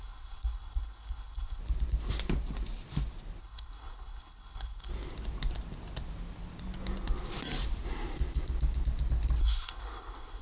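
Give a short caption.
Small clicks and taps as a tiny metal slide switch from an old calculator is handled and worked back and forth while contact cleaner is applied. The clicks come in two runs of quick light ticks.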